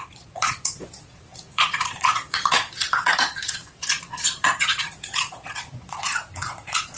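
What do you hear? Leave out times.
Irish Terrier puppy crunching ice cubes between its teeth.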